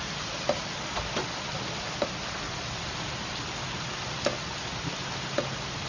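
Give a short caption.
Steady rain falling on a swimming pool and concrete patio.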